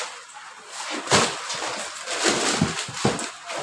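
Boxed product packs and cardboard cartons being handled by hand: rustling and scraping with a few light knocks, the loudest about a second in.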